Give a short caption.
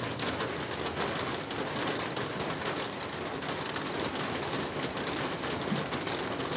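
Heavy rain falling steadily on a large corrugated metal roof, a dense, even patter.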